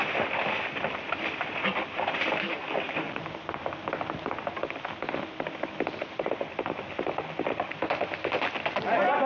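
Horse hoofbeats: an irregular clatter of hoof clops on a dirt road, growing denser in the second half. Near the end a crowd of voices starts up.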